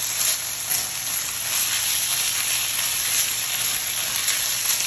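Raw sliced chicken thigh sizzling steadily in hot oil in a cast-iron wok, stir-fried with a spatula that adds light, irregular scraping strokes.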